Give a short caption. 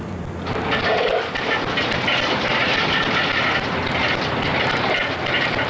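Self-serve soda fountain dispensing into a paper cup.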